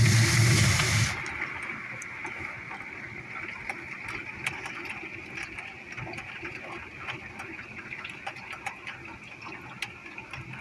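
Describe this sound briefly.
Rain heard from indoors through a closed window: a faint steady hiss with scattered light ticks of raindrops striking the glass.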